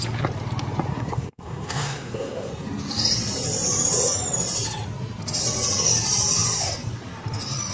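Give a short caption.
Newborn macaque squealing in high-pitched cries.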